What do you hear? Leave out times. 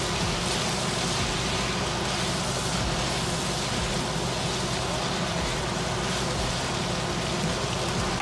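Shrimp and spaghetti sizzling in oil in a skillet.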